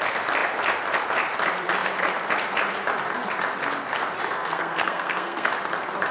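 Audience applauding: a steady patter of many hands clapping, easing off a little near the end.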